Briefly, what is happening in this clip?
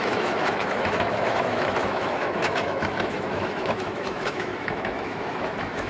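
5-inch gauge miniature railway train running along the track, its wheels giving a steady rolling noise with scattered sharp clicks over the rails, heard from aboard the riding cars.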